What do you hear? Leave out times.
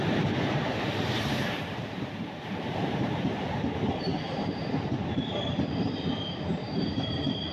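A WAP-4 electric locomotive and its passenger coaches passing close by through a station without stopping.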